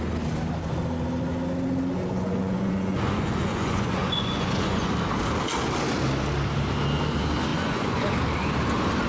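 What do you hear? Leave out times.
Nissan GT-R R35's twin-turbo V6 running loud through a Kline Inconel exhaust in traffic. Its revs step up and down.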